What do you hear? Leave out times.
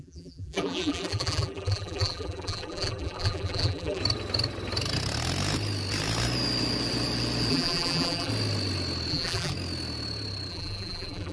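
Mahindra tractor diesel engine running with a turbo-sound whistle fitted in its exhaust pipe.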